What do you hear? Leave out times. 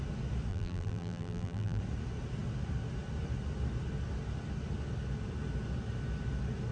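Steady running noise inside a NI Railways Class 3000 (C3K) diesel multiple unit under way: a low, even rumble from the diesel engine and the wheels on the rails, with a faint steady high whine.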